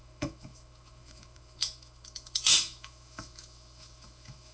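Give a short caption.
An energy drink can being handled and opened: a light knock, a small click.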